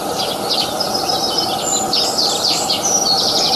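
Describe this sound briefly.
Songbirds chirping and singing in short, high calls over a faint hiss.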